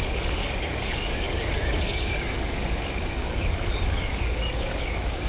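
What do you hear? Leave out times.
Small birds chirping again and again in short quick notes over a steady low rumble.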